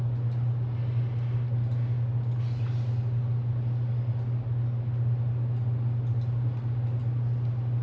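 A steady low hum, with faint rustling and a few light clicks as paper stickers are handled and pressed onto planner pages.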